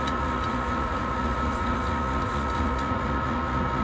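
Steady running of an electric motor-driven machine: a low rumble under a high, even whine, with a mid-pitched tone that pulses regularly.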